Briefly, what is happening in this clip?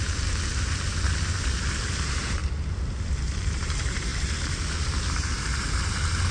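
Fountain water jets spraying and splashing down as a steady, dense hiss.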